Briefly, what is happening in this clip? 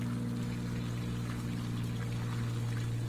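Garden pool fountain water trickling and splashing.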